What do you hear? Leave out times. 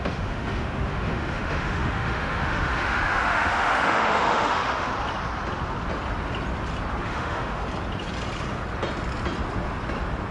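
Loaded covered hopper cars of a Norfolk Southern grain train rolling steadily past. A road vehicle passes close by.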